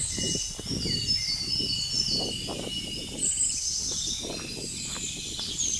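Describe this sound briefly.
Woodland birdsong: several songbirds singing over one another.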